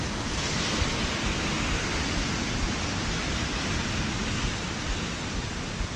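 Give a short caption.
Rain falling on an umbrella mixed with tyres hissing through water on a busy wet street, a steady wash of noise over a low traffic rumble.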